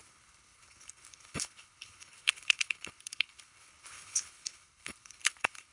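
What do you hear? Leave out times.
Hamster gnawing and cracking the papery shell of a monkey nut (peanut in its shell): scattered sharp cracks and crinkles.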